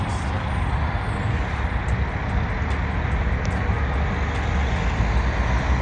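Steady rumble of vehicle traffic and running engines.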